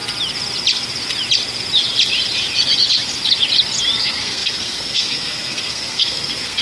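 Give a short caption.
Wild birds chirping and calling in a busy morning chorus over a steady high-pitched hum.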